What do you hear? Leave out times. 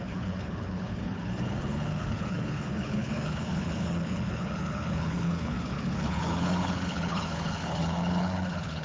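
Engines of a column of tracked military vehicles, self-propelled howitzers and articulated tracked carriers, driving past, the engine note rising and falling from one vehicle to the next.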